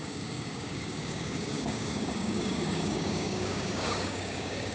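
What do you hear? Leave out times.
Hisatsu Orange Railway diesel railcar pulling in alongside the platform.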